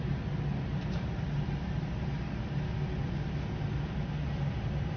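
Steady low machine hum with an even hiss over it, and a couple of faint ticks.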